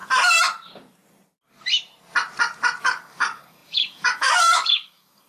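Chicken clucking: two runs of short clucks, each ending in a longer drawn-out call, with a pause of about a second between them.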